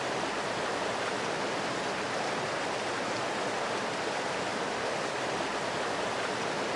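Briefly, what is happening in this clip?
Small mountain creek rushing steadily, an even, unbroken wash of running water.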